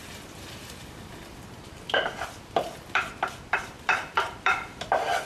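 Hot foaming butter-and-syrup mixture poured from a saucepan into a bowl with a faint hiss, then, from about one and a half seconds in, a wooden spoon scraping and knocking against the saucepan about three times a second to clear out the last of it.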